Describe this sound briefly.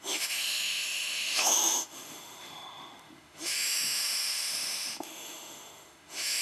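Heavy breathing close to the microphone.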